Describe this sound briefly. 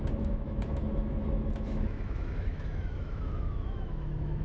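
Diesel engine of a state-transport bus running low and steady, heard from inside the cabin as the bus eases into a toll plaza lane.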